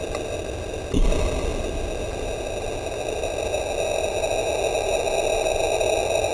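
One sharp thud about a second in, typical of an arrow striking a 3D foam bear target downrange, over faint steady tones.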